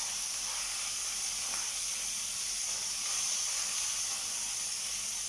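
Food sizzling steadily in hot oil in a stainless steel pan on a gas stove, stirred with a wooden spatula.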